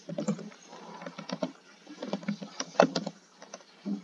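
Computer keyboard typing: a faint, irregular run of key clicks, with one louder keystroke about three seconds in.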